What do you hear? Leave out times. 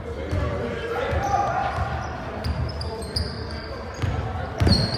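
Basketball game in a gym: a basketball bouncing on the hardwood floor, sneakers squeaking, and players calling out, all echoing in the large hall.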